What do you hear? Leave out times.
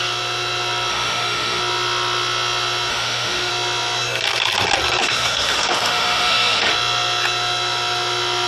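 DR 5-ton electric hydraulic log splitter running with a steady motor and pump hum while wood rounds are split. Several loud, sharp cracks and knocks of wood splitting and split pieces being handled on the beam break in at irregular times.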